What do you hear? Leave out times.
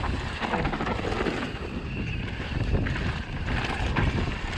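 Propain Tyee mountain bike riding down a dirt singletrack: tyres rolling with frequent knocks and rattles from the bike over the trail surface, under heavy wind rumble on the camera microphone. A thin high whine comes and goes throughout.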